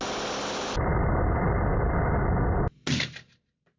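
9mm submachine gun fired at an indoor range: a dense stretch of noise for nearly three seconds, then one sharp report about three seconds in that rings off briefly.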